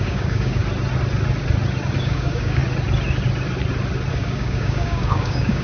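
Steady low rumble of outdoor background noise, with a few faint scattered ticks.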